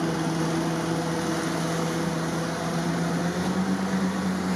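UAZ 469's four-cylinder petrol engine running steadily at a raised idle. The pitch climbs a little about three and a half seconds in. The throttle is hanging open, which the men put down to a stuck choke or a bent throttle linkage.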